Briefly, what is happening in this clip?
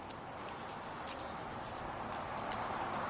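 Outdoor ambience.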